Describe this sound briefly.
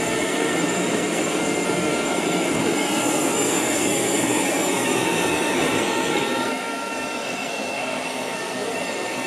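Miele Scout RX2 robot vacuum cleaner running.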